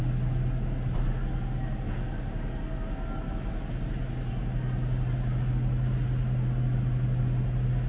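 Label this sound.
refrigeration hum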